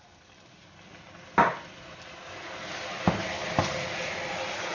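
Liquid poured into a hot stainless steel pan, sizzling and building steadily louder as it heats, while a wooden spoon stirs the mixture. One sharp knock about one and a half seconds in and two lighter knocks near the middle.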